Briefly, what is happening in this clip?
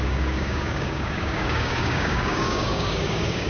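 A procession of farm tractors, including a New Holland 7740, Massey Fergusons and a Claas, driving past one after another: diesel engines running and tyres hissing on the wet road, each swelling and fading as it goes by.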